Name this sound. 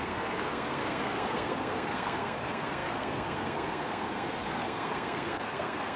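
ocean waves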